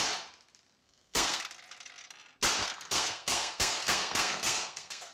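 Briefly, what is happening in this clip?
Crosman AK1 CO2 BB rifle firing about fifteen semi-auto shots, each a sharp crack with the BB striking the painted metal mesh of a laptop cooling pad.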